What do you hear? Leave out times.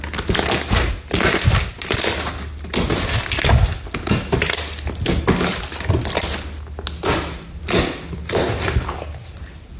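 Hands squeezing, pressing and stretching a large mass of clear slime mixed with glitter and sequins: sticky squelches and sharp little pops and crackles of trapped air, coming in clusters with a few short pauses.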